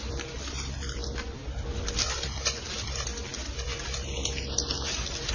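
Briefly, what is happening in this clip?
Bicycle chain and chain tool handled by gloved hands.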